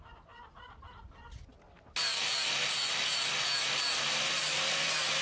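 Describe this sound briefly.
Angle grinder with a sanding disc running against a wooden knife handle.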